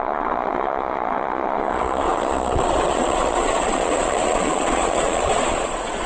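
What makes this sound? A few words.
water lapping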